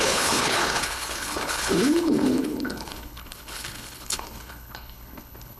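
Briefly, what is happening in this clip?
Plastic packaging crinkling and rustling as a wig is pulled out and handled.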